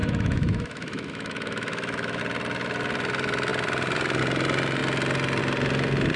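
Single-cylinder diesel engines of two-wheel walking tractors running steadily as they pull trailers. About half a second in, the sound changes abruptly to a single tractor's engine, which runs on evenly and then breaks off suddenly just before the end.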